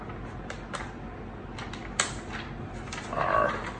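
Light handling of a plastic-backed heat transfer vinyl sheet: faint scattered clicks and rustle, with one sharper click a little past halfway.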